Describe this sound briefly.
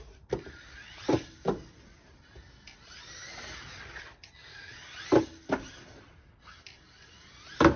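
Losi Micro-B 1/24-scale electric RC buggy driving in bursts on a wooden deck: the small motor and gears whine each time the throttle comes on.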